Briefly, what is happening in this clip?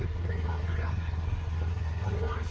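BMW R 1200 GS Adventure boxer-twin engine idling steadily.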